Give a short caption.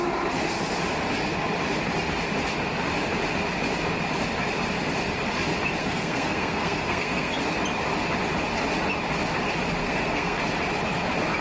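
Long container freight train passing at speed: the wagons' wheels run on the rails with a steady high-pitched ring. The noise holds steady.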